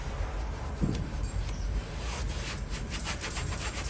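Paintbrush scrubbing thin, watered-down chalk paint into upholstered chair fabric: soft, scratchy strokes in a quick run, busier in the second half.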